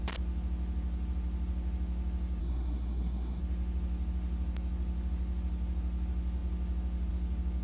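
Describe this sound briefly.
Steady low electrical hum and hiss, the noise floor of an old analog video recording.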